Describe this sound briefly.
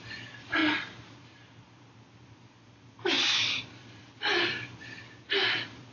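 A woman breathing hard from exertion.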